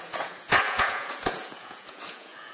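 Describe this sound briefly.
A plastic water bottle crackling and crinkling as a cat grabs, bites and kicks at it, with irregular knocks of the bottle against a tiled floor.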